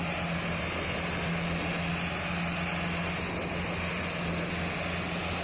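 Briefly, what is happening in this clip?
Massey Ferguson 385 tractor's diesel engine running hard under load, hauling a heavily loaded sugarcane trolley.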